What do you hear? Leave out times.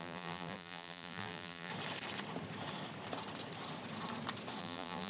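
Dampened leather edge being burnished with a wooden slicking stick: quick back-and-forth rubbing in bursts with short pauses between strokes, matting the edge fibres down to a slick, shiny finish.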